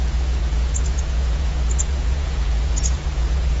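A few faint, sharp clicks of a computer mouse, spaced irregularly, over a steady low hum.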